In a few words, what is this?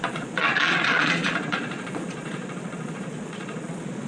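side cutters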